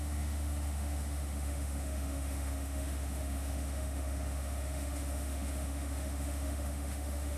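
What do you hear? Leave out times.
Combine harvester running at close range while harvesting wheat: a loud, steady drone of its engine and working machinery.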